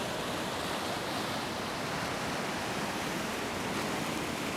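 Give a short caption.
Whitewater rapids rushing steadily down a pump-fed artificial slalom channel, a continuous even roar of churning water with no breaks.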